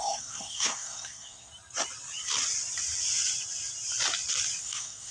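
Dry rice stalks being cut by hand: a run of irregular sharp crunches and swishes, about seven in all, with rustling of the stalks between.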